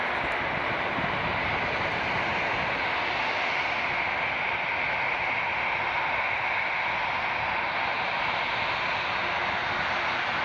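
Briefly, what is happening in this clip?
Twin jet engines of an Airbus A320-family airliner running at taxi power as it turns around on the runway.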